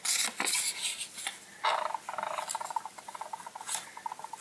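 Paper hearts being handled and set down on a sticky-note pad: light rustles and taps of paper. A faint, rapid ticking runs under it from about two seconds in.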